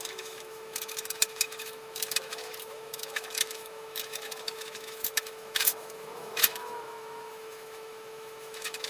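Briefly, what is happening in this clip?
Hard plastic parts of a 1987 Hasbro G.I. Joe Defiant gantry toy being handled and worked apart by hand, giving scattered small clicks and taps.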